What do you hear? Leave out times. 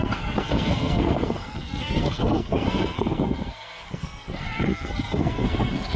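A penned flock of sheep bleating, many calls overlapping one another.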